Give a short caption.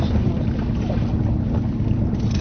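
Boat's outboard motor running steadily, a low even drone.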